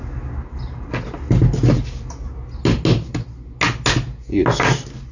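Parts of a Mallory fan motor being fitted together by hand: several sharp knocks and clicks from about one and a half seconds in, as a motor piece is pushed into place.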